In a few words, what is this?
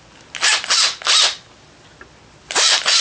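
power driver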